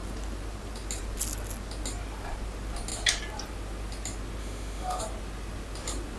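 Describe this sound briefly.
Several faint computer mouse clicks, irregularly spaced, over a steady low hum.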